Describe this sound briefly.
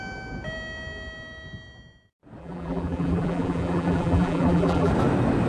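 Split-flap (Solari) departure board clattering as its flaps turn over.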